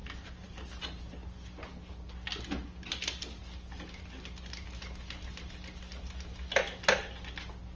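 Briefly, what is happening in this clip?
Metal tool clinks of a ratchet and socket against the new alternator's mounting bolts as they are started.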